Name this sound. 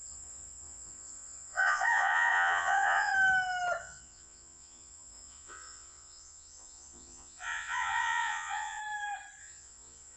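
rooster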